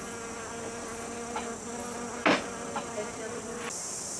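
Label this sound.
insects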